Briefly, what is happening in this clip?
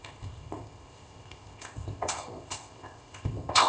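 Wooden rolling pin rolling out dough on a stone rolling board, with irregular knocks and clacks of the pin against the stone.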